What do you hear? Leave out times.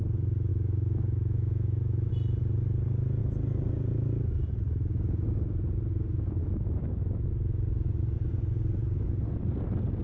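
Motorcycle engine running while the bike is ridden, heard from on board.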